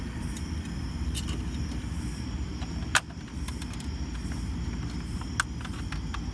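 A few sharp clicks and a light rattle of drill bits in a plastic bit case being handled, the loudest click about halfway through, over a steady low background rumble.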